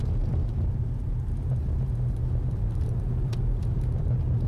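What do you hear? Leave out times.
Steady, loud, low rumble of a car driving, heard from inside the cabin: engine and road noise.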